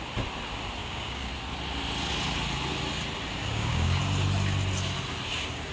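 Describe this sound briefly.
Street traffic: a steady rumble of vehicles passing.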